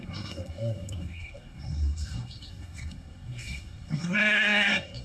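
A sheep bleats once, a single loud wavering bleat just under a second long, about four seconds in.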